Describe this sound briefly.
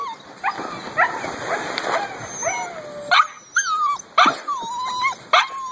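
Husky puppies whining and whimpering in drawn-out, wavering cries, broken by several short, sharp yips.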